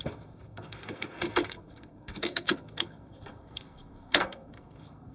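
Irregular clicks and clacks of a portable air compressor's spring-loaded battery clamps being handled and clipped onto a car battery's terminals, the sharpest click about four and a half seconds in.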